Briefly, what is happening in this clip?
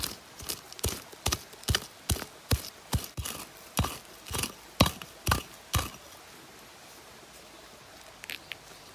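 A metal-bladed digging tool chopping into soil and roots again and again, digging out a bamboo shoot.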